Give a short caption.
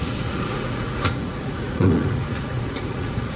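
A few scattered sharp clicks and knocks, four in all.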